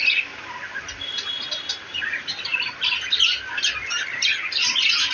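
A flock of budgerigars chattering, a dense run of quick, overlapping chirps and squawks. The calls thin out for about a second near the start, with one short held whistle, then the chatter grows dense again.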